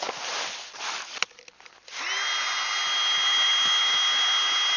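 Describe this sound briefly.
Camping gear being handled: scattered knocks.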